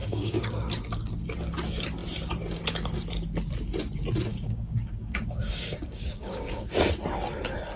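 Close-miked eating by hand: wet chewing, lip smacks and fingers squishing rice and curry, making a steady run of small wet clicks, with one louder click about seven seconds in.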